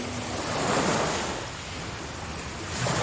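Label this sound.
noise swells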